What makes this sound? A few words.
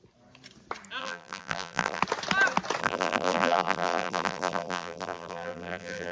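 men's voices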